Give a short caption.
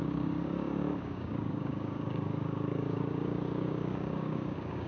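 Motorcycle engine running at steady revs while riding, with wind and road noise.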